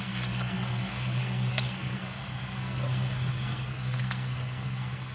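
An engine running steadily at idle, a low even hum, with a few faint clicks about two and four seconds in.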